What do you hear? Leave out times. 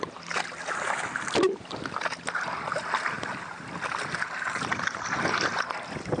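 Water splashing and churning at the surface as a large tawny nurse shark thrashes while being hauled on a rope, with irregular splashes and slaps of water against the camera.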